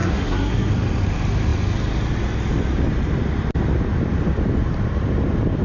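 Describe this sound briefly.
Steady wind rumble on the microphone and road noise from a Honda scooter being ridden at a steady speed, its small engine running underneath.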